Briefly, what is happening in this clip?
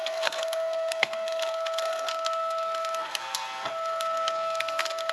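Hydraulic log splitter whining steadily under load while a knotty log cracks and splinters apart on the wedge, with many sharp cracks.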